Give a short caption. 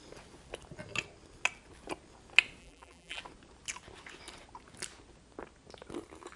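Close-miked chewing of a mouthful of chicken sandwich: irregular wet mouth clicks and smacks throughout.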